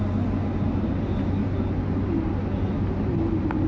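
Steady road and engine noise of a car driving at speed, with a constant low hum. There is a single short click near the end.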